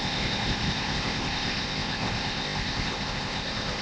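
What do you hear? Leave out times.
Large sawmill machinery running steadily, a constant hiss with an even high-pitched whine.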